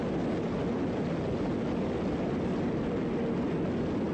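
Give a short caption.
Suzuki superbike's inline-four engine held at high revs near top speed, with heavy wind rush over the fairing.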